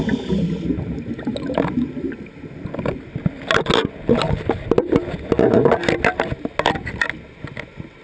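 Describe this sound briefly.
Scuba diver breathing through a regulator, heard underwater.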